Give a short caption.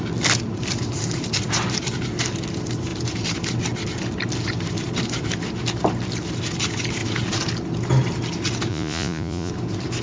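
Chef's knife slicing through a seaweed-wrapped gimbap roll on a plastic cutting board, with repeated crisp cuts and taps of the blade on the board.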